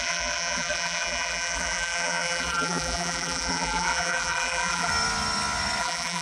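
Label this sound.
water pump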